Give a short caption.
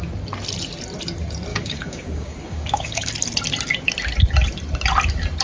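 Liquid gelatin being poured from a glass bowl into a glass baking dish.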